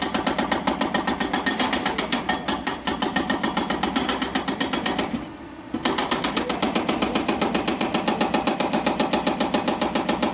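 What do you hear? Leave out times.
Hydraulic rock breaker on a Hyundai crawler excavator hammering rock in rapid, loud blows.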